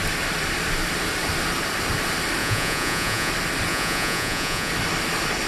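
Hot air rework station blowing a steady hiss of air onto the ANX7447 USB-C controller chip, reflowing its solder joints on the laptop motherboard.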